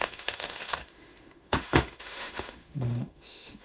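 Bubble wrap crinkling and crackling as it is pulled and torn off a potted plant by hand, with a couple of sharper knocks about two seconds in.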